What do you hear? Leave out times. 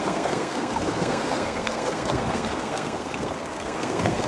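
River current flowing and rippling, a steady wash of water noise.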